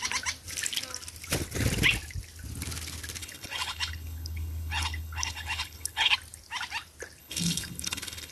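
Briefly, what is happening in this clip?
Wild birds chirping in quick, scattered calls, with wing flutters and splashing from dark-capped bulbuls bathing in shallow water. A few sharper knocks stand out, and a low hum comes and goes.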